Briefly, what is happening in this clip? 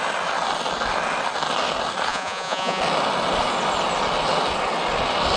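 Oxy-fuel torch flame burning steadily as it preheats the broken handle joint of a cast iron skillet before nickel-rod welding.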